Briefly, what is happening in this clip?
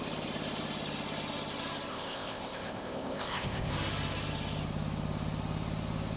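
Antique circular sawmill running: the large circular blade sawing a pine log over the steady drone of the mill's power unit.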